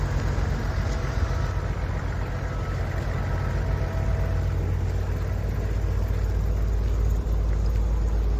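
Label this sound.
fire truck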